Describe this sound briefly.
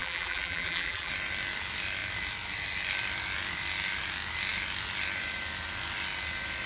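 Electric dog grooming clippers fitted with a 3F blade running steadily as they clip the coat under a dog's tail and down its sanitary area.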